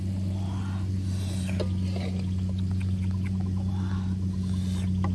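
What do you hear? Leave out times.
Metal ladle scraping and clinking in a steel wok and against a plate as fried eggs are scooped out and served, a string of short scrapes and clicks over a steady low hum.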